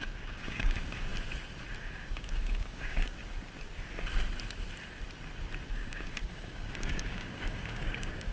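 Skis sliding and scraping over soft snow, swelling in short swishes every second or two, with wind rumbling steadily on the action camera's microphone.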